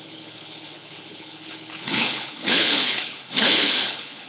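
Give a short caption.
A drag-racing car's engine idling with a steady hum.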